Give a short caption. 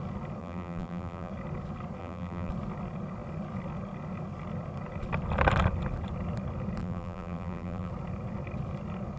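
Steady rumble of road and wind noise from a moving ride.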